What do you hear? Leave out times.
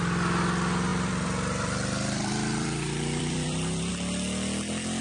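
Car doing a smoky one-wheel burnout.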